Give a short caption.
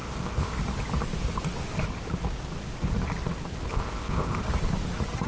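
Small waves lapping and sloshing against a camera at the waterline: an uneven low rumble with scattered small splashes and ticks.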